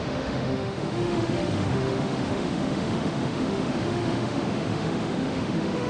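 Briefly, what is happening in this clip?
Whitewater river rushing through a narrow rock gorge: a steady, even rush of rapids.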